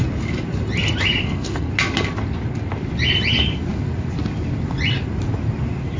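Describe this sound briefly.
Goat kids feeding from a steel bowl of bran and chaff: a steady low rustling and nibbling.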